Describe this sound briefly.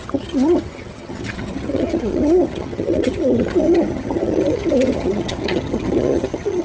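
Perm maned pigeons cooing over and over.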